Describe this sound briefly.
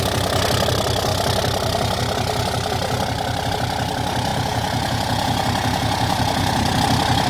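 Ram 2500's 6.7 L Cummins inline-six turbo-diesel, DPF/EGR-deleted, idling through a 5-inch turbo-back exhaust: a steady, fast-pulsing diesel exhaust note.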